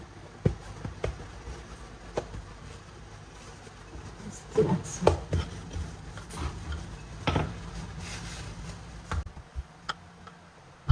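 Kitchen handling sounds while working bread dough: scattered light knocks and taps of hands and utensils on the work surface, busiest about four to five seconds in and thinning out near the end.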